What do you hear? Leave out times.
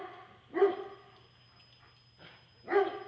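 A dog barking.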